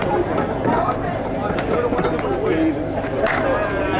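Voices of players and spectators calling out across an outdoor softball field, with a single sharp crack about three and a half seconds in.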